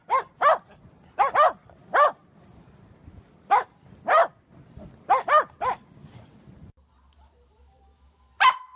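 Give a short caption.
A dog barking repeatedly: about fifteen short, sharp barks in quick irregular runs.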